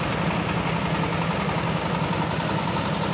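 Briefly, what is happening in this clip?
Single-cylinder water-cooled diesel engine of a three-wheel air-blast orchard sprayer running steadily, with the rush of its 700 mm fan blowing spray mist.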